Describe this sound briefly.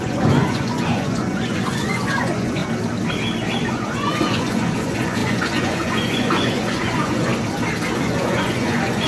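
Water running steadily into a capybara bathing pool, with short high-pitched sounds coming and going over it.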